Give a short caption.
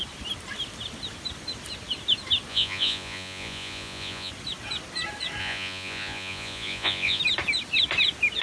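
Ducklings and chicks peeping.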